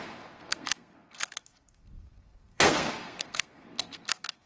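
Ruger American Predator bolt-action rifle in .223 firing: one shot at the very start and another about three seconds in, each with a short echoing tail. Between the shots come the quick metallic clicks of the bolt being worked to chamber the next round.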